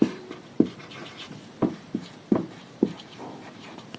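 Dry-erase marker writing on a whiteboard: a string of short, irregular strokes and taps as letters are written.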